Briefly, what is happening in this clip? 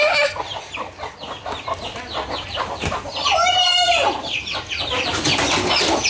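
Domestic hens clucking and calling in short, irregular bursts.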